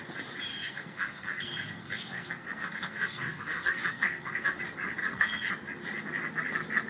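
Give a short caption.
Backyard poultry calling.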